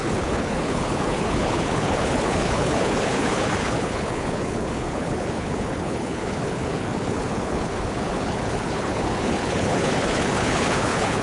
Casitas, Veracruz - Waves in the sea in the Gulf of Mexico
At 5m into the sea, close recording of the waves (at 1,5m from the water aprox).
Recorded on the beach of Casitas in the state of Veracruz, in front of the hotel Coco Loco.
Sound recording done during a residency at Casa Proal (San Rafael, Veracruz).
Recorded by an ORTF Setup Schoeps CCM4x2 in a Cinela Windscreen
Recorder Sound Devices 833
Sound Ref: MX-200203
GPS: 20.267035, -96.808354